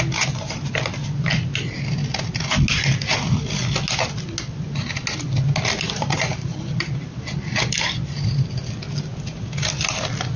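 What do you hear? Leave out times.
A snap-off utility knife blade shaving curls off a hard, long-dried bar of 72% laundry soap: an irregular run of sharp, dry crackling scrapes and crunches as each curl peels away.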